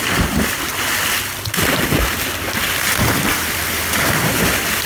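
Splashes of people jumping feet-first into the sea one after another, several loud hits about two to three seconds in over a steady wash of water.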